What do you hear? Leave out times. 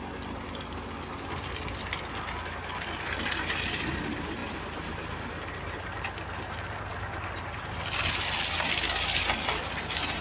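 Fordson Dexta tractor engine running steadily under load while its rear-mounted slasher cuts blackberry bush.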